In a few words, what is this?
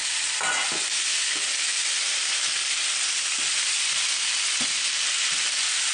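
frying food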